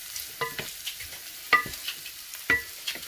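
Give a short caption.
Diced onion sizzling softly in oil in a stone-coated pot as a wooden spatula stirs it, with about seven sharp knocks and scrapes of the spatula against the pot.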